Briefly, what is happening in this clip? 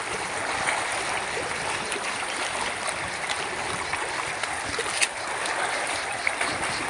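Small sea waves lapping and washing against a rocky shoreline, a steady wash of water with a couple of brief sharp clicks.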